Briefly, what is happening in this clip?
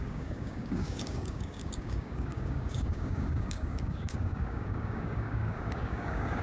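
Street traffic noise.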